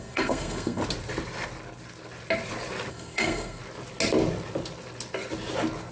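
Wooden spoon stirring chicken pieces in an aluminium pot, knocking against the pot several times, over a faint sizzle of the chicken cooking in the juices it has released.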